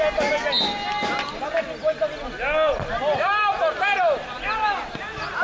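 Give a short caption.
Several voices shouting and calling across a football pitch, overlapping one another.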